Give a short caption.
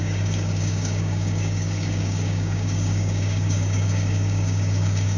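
Aquarium pump running: a steady low hum with water bubbling over it.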